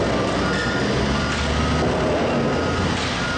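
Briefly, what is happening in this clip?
Liebherr R9200 mining excavator travelling on its steel crawler tracks: a loud steady engine drone under the clatter of the track plates, with a travel alarm beeping over it.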